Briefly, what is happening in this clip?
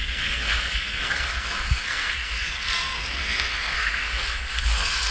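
Skis sliding and scraping over packed snow in a steady hiss, with wind buffeting the microphone in a low rumble.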